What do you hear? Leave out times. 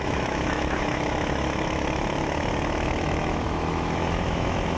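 Racing kart engine under full race load, recorded onboard: the revs climb and fall as the kart accelerates out of corners and lifts or brakes into the next ones.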